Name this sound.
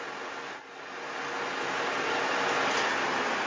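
lathe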